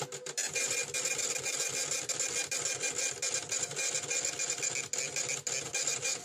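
A small machine clattering rapidly and steadily, with a faint high whine, stopping shortly before the end.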